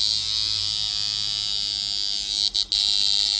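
Tattoo machine running steadily on its power supply with an electric buzz while its speed is set, cutting out twice briefly about two and a half seconds in.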